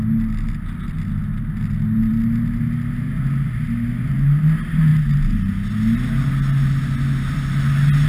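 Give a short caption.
Audi A4 Turbo Quattro's turbocharged engine running hard on a snowy rallycross track, its revs rising and falling repeatedly through acceleration and lifts, heard from an exterior camera with heavy wind noise.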